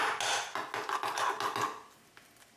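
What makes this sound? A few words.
spoon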